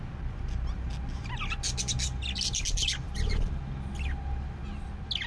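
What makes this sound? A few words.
budgerigar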